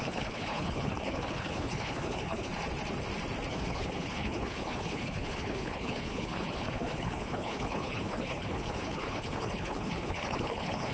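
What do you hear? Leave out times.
ELGi V-type reciprocating air compressor pump running with its electric motor, a loud steady rapid clatter.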